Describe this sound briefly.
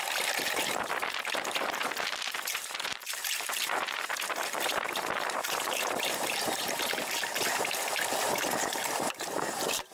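Canoe being paddled: the paddle splashes with each stroke, and water drips and laps along the hull with a constant crackle of small clicks.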